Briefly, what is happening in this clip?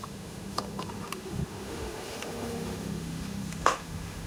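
Electric water pump running with a steady low hum, with scattered clicks and knocks.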